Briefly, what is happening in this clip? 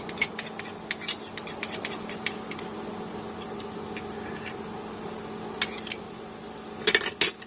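Wooden spatula tapping and scraping against a nonstick wok while stirring a black bean and oyster sauce.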